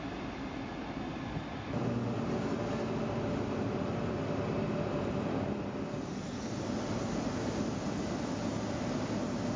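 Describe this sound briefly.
Doosan DL200 wheel loader working, its diesel engine running steadily amid continuous plant machinery noise.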